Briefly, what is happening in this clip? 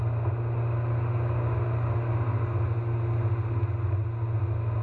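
Steady road and engine noise inside a car's cabin at freeway speed: a constant low drone with even noise above it.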